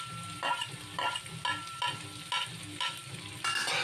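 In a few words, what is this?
frying food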